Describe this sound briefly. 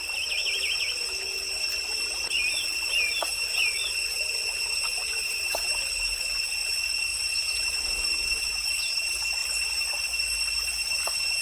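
Outdoor ambience: a steady high-pitched insect drone.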